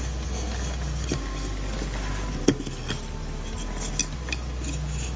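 A few light clicks and taps as long acrylic fingernails handle a small diecast model car on a wooden tabletop, the sharpest click about two and a half seconds in. A faint low hum lies underneath.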